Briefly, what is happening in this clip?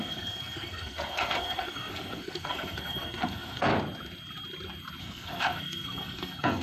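Water running steadily in a small concrete irrigation channel.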